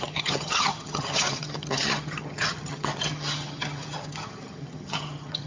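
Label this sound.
eating crunchy food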